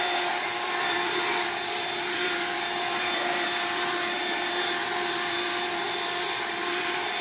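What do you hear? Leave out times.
Dirt Devil Ultra handheld vacuum cleaner running with a steady whine.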